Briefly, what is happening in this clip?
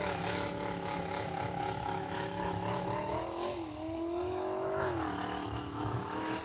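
Several demolition-derby cars' V8 engines revving hard, over and over, their pitch climbing and dropping as they accelerate and back up. Tyres spin, and there are a few sharp knocks.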